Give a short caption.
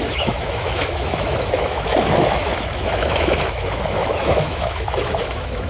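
Water sloshing and splashing as African elephants wade and elephant calves wallow and roll in a shallow waterhole.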